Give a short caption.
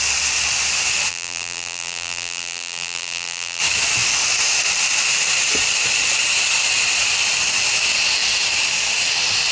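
Garden hose with a hose-end sprayer bottle spraying water and coil cleaner onto the aluminium fins of a Bryant outdoor air-conditioner condenser coil: a steady hiss of the jet spattering on the fins.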